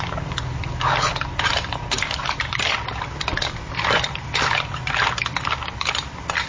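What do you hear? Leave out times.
A cooking utensil stirring shrimp, mussels and squid in a pan, with irregular scraping and clinking against the metal and the shells, over a steady low hum.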